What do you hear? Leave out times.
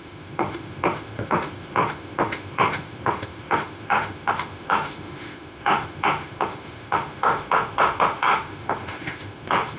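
Kitchen knife chopping boiled eggs on a wooden cutting board, the blade knocking on the wood.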